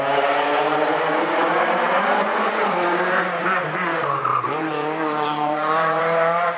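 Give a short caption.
Rally car engine revving hard, its pitch climbing and dropping again and again as it accelerates and brakes through the corners.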